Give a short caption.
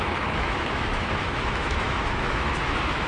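Calm rain: a quiet, steady hiss of falling rain with faint scattered drop ticks.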